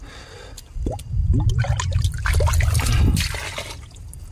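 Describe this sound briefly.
Water splashing and trickling in a shallow spring-fed well pool as a cut bamboo tube is dipped in to fill with water.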